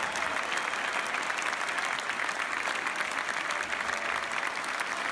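Stadium crowd applauding after a football match: dense, steady clapping from many hands, with the players on the pitch applauding the fans back.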